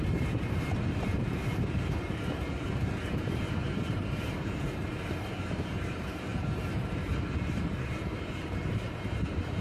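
Wind buffeting the microphone of a camera on a moving bicycle, a steady low rumble, with the tyres rolling on asphalt.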